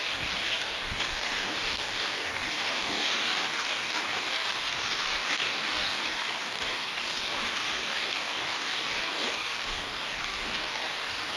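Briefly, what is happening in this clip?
Steady hiss and trickle of lake water along a kayak's hull as it moves, with scattered faint splashes.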